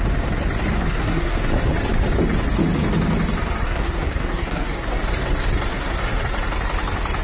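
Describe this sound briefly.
Standard 460 tractor's diesel engine idling steadily.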